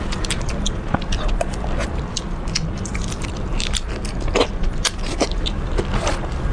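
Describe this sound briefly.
Close-miked eating: a person biting and chewing soft food, with many short wet clicks and smacks, over a steady low hum.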